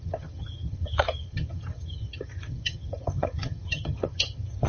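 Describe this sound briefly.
Irregular light clicks and knocks of a hiker's steps and hand grips going down a metal trail ladder, over a low rumble.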